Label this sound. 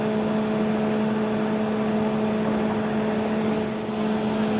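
vehicle engine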